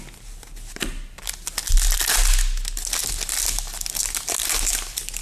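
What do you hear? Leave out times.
Shiny trading-card pack wrapper being torn open and crinkled in the hands.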